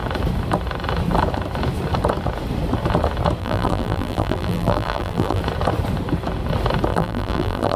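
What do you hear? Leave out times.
Train interior noise from a diesel railcar running along the line: a steady low rumble with a dense, irregular patter of clicks and rattles from the wheels on the rails.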